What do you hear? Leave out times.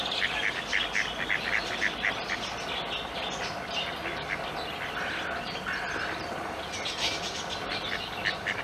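Waterbirds calling on a pond.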